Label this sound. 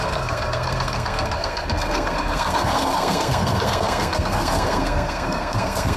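electric reel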